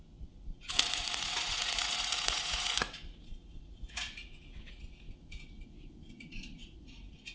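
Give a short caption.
Stick (arc) welder laying short welds on steel.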